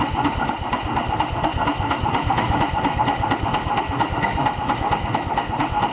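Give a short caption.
Atlas automatic steam engine running at its governed speed, with rapid, steady exhaust beats that come unevenly. The valve timing is off when the engine is on the governor, so it behaves like a single-acting engine instead of a double-acting one.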